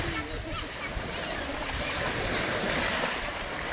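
Sea water splashing and lapping in the shallows, close by, with faint indistinct voices behind it.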